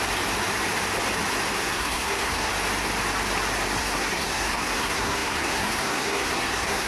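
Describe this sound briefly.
Water pouring steadily over a low stone weir, a constant even rush.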